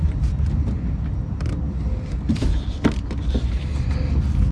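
Plastic headlight bulb connector and its wiring being handled and pushed into place, a scatter of small clicks and taps over a steady low rumble.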